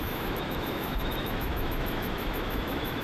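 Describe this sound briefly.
Steady rushing of river water running over rocks.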